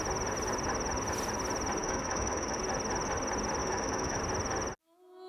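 A continuous high-pitched insect trill over a steady background hiss, both cutting off abruptly near the end.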